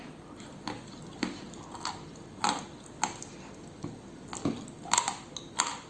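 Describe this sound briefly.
Biting and chewing pressed edible clay spread with cream.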